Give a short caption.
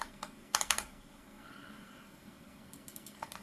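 Typing on a computer keyboard.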